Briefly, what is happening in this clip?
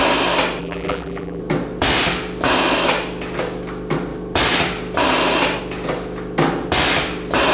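Joraco INDEX-AIRE Model 2000 air-driven six-station rotary indexing press cycling.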